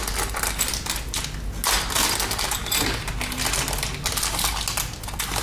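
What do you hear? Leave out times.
A small clear plastic parts bag crinkling in several spells as it is handled and opened.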